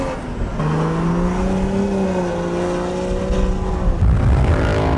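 BMW F30 335i's turbocharged inline-six pulling hard under acceleration, heard from inside the cabin. The engine note shifts about a second in, then climbs steadily, and gets louder and rougher near the end.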